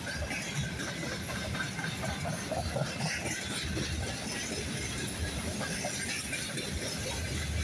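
Freight train wagons rolling past on the track: a steady rumble and rattle of wheels on rails.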